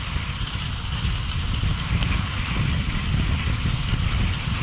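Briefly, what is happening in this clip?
Wind buffeting a moving action camera's microphone as a rough, steady rumble, with mountain bike tyres rolling over a loose gravel track beneath it.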